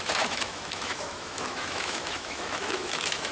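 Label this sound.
wooden skewers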